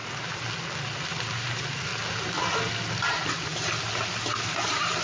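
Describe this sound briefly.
Chopped onion, green chilli and peanuts sizzling in hot oil in a kadhai, growing steadily louder.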